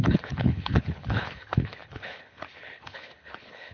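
Footsteps of a person walking briskly on an asphalt road, heavy low thumps about two to three a second on a handheld phone microphone, loud for the first two seconds and then much fainter.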